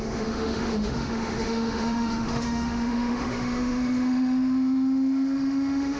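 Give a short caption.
Peugeot 208 R2 rally car's 1.6-litre four-cylinder engine heard from inside the cabin, driven hard on a stage. The engine note climbs steadily and drops sharply at each upshift, several times, and falls away under braking a couple of times before pulling up again.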